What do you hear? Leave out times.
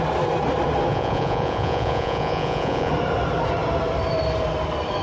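MRT Jakarta electric train (Nippon Sharyo-built) pulling into the platform and braking to a stop, with rumble from the wheels on the track. Its motor whine falls in pitch as it slows.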